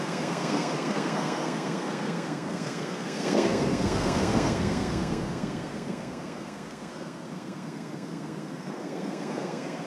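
Ocean surf washing steadily, with wind rushing across the microphone; the rush swells louder and deeper for a couple of seconds about three and a half seconds in.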